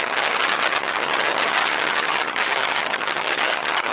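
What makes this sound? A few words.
car wind noise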